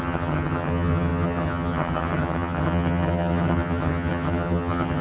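Steady road noise while riding an electric skateboard: a continuous rolling rumble with street traffic mixed in.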